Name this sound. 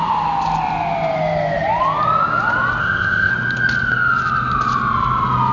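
siren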